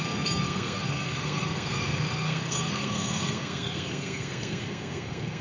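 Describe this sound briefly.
Occasional sharp metallic clicks and clinks of hand tools on a motorcycle engine being taken apart, over a steady background engine hum whose pitch rises and falls a few times.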